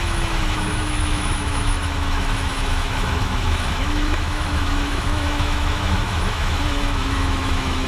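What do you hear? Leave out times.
Suzuki GSX-R1000 inline-four engine running hard through a series of curves, its note rising and falling with the throttle and jumping in several abrupt steps, under constant heavy wind rush on the onboard camera's microphone.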